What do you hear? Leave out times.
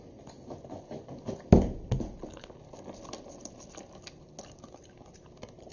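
A Shiba Inu crunching dry kibble, with many small crunches and clicks as she picks the pieces up and chews.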